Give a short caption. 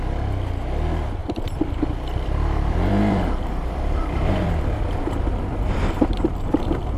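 KTM 390 Adventure's single-cylinder engine running at low speed on a rough dirt track, its pitch rising and falling several times with the throttle.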